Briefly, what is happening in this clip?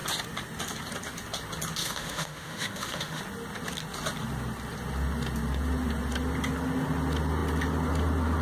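Glossy catalogue pages being flipped quickly by hand, with rapid papery clicks and crackles.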